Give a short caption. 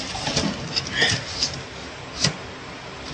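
Hard drive in its hot-swap caddy being slid into the front drive bay of an HP rack server and latched in place: light plastic-and-metal scraping with a few sharp clicks.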